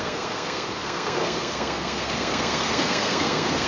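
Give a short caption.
Strong trade wind buffeting the microphone over the rush of breaking seas along a sailing yacht's hull, as a steady loud noise of wind and water.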